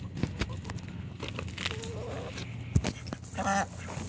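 A young female duck gives one loud, short quack near the end. The loud quack marks her as a duck (female), since drakes make only a whispery sound. A few faint clicks come before it.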